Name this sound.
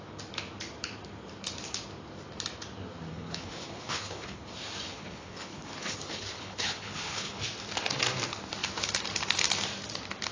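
plastic bag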